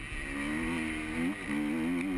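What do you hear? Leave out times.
Husqvarna 250 TC motocross bike's engine revving up and down as it accelerates and shifts around the track, heard from the rider's helmet with wind rush.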